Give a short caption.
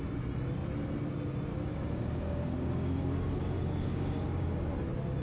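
DAF DB250 double-decker bus heard from inside the passenger saloon while on the move: diesel engine and drivetrain running under the noise of travel.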